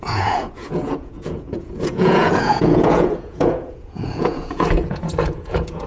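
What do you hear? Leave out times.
A LiFePO4 battery's cell pack being forced out of its tight-fitting plastic case: irregular scraping and rubbing of plastic against plastic, broken by many small knocks.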